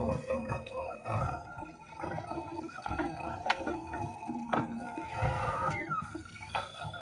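JCB 3DX backhoe loader's diesel engine running under load as the backhoe digs and lifts soil, with a few sharp knocks from the bucket and arm.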